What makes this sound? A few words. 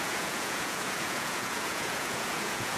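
creek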